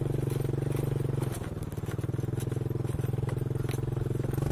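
Motorcycle engine running steadily, easing off the throttle about one and a half seconds in to a lower pulsing note, then picking up again near the end.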